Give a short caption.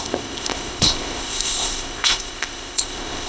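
About six sharp clicks and taps at uneven intervals.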